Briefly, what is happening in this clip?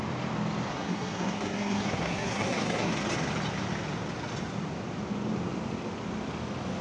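Busy city intersection traffic: motorcycles, cars and a truck passing close by, with a steady mix of engine hum and tyre noise.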